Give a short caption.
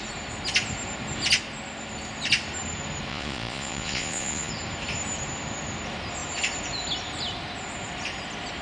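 Urban park ambience: a steady low rumble of distant traffic under many high chirps and calls of small birds.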